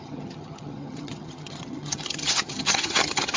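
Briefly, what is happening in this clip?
Foil trading-card pack wrapper being torn open and crinkled by hand. A few light handling clicks come first.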